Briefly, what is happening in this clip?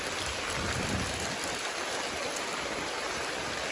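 Steady heavy rain falling on a paved street and roofs, an even hiss throughout.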